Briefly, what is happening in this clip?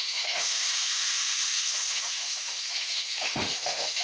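A pestle grinding chili sambal with shrimp paste in an earthenware cobek: rapid rough scraping and knocking strokes over a steady hiss.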